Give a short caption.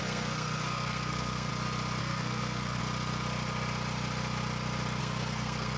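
Champion 9000-watt dual fuel generator's engine running steadily on gasoline under a space-heater load of about 1250 watts, holding an even speed without bogging down.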